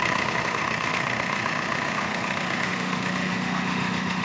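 1989 Volkswagen Caddy pickup's 1.6-litre diesel engine idling steadily.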